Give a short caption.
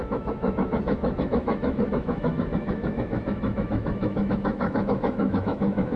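Steam locomotive chugging.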